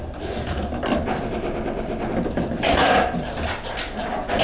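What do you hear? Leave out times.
Table football in play: an irregular string of sharp clacks and knocks as the hard ball is struck by the rod-mounted players and hits the table walls.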